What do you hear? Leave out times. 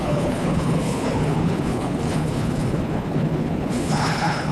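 Kintetsu electric train at an underground platform, running with a steady rumble while its motor whine falls slowly in pitch as it slows, with wheel squeal.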